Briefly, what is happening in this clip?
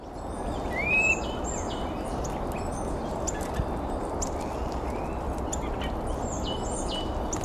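Small songbirds of a garden feeder, tits and nuthatches, giving many short chirps and call notes, over a steady low background rumble.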